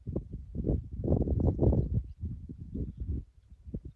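Wind buffeting the microphone outdoors: irregular low rumbling gusts, strongest in the middle and easing off near the end.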